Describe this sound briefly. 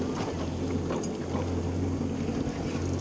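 Steady low hum of a small fishing boat's outboard motor running at idle, with scattered light knocks and clicks on the boat.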